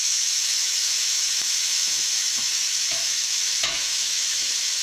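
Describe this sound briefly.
Chopped tomatoes dropped into hot oil with spiced onions and capsicum in a nonstick frying pan.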